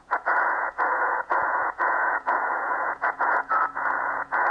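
Eton Elite Executive shortwave radio's speaker hissing with band noise on 40 meters in lower sideband, no signal heard. The hiss is cut by a brief mute and click about twice a second as the tuning is stepped: the chuffing this radio makes as it tunes.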